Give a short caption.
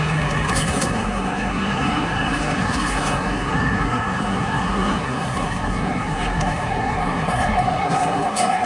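Mobile crane's diesel engine running at raised revs to work the hoist.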